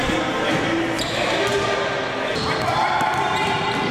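A basketball bouncing on a hardwood gym floor during play, with players' voices over it, echoing in a large hall.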